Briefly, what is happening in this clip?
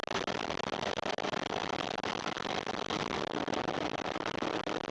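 Formula Vee race car's air-cooled Volkswagen flat-four running hard at racing speed, heard from the open cockpit over a loud rush of wind and road noise.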